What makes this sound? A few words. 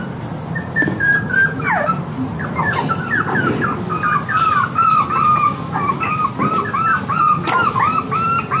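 puppy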